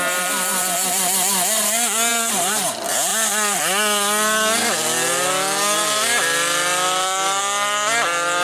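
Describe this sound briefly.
Two-stroke drag-racing moped engine revving hard, its pitch climbing and dropping back again and again as it shifts up through the gears.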